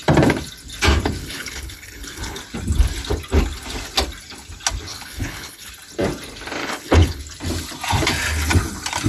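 Water gurgling and trickling through the central heating pipework and radiators as the system refills from the feed and expansion tank, in irregular spurts with small clicks.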